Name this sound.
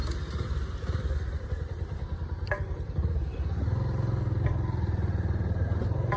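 motorcycle engine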